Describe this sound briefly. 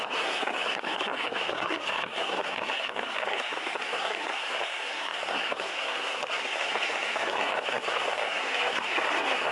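Steady rushing noise of a vehicle driving along a dirt racetrack beside harness-racing horses pulling sulkies, with tyres and engine blending into one even hiss.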